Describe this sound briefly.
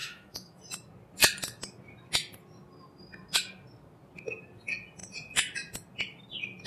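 Close-miked eating sounds: fingers squelching rice into chicken curry gravy, with wet lip smacks and chewing, as an irregular run of sharp sticky clicks.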